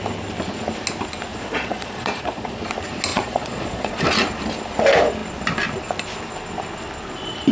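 Steel ladle stirring a steel pot of vegetables cooking in water, clinking against the pot's sides in scattered sharp strikes, with two longer scraping strokes around the middle. A quick cluster of knocks comes near the end.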